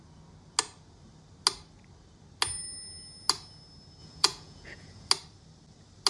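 Mechanical pendulum metronome ticking steadily, a little under once a second, with its bell ringing on the accented beat about two and a half seconds in.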